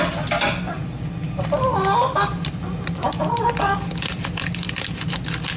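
A chicken calls twice, about one and a half seconds in and again a second and a half later. Over the last two seconds a plastic packet crinkles and clicks as it is handled.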